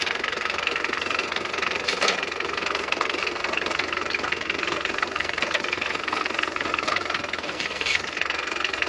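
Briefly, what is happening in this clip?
Diesel engine of a McCormick D-430 tractor running steadily, with the potato planter behind it in use.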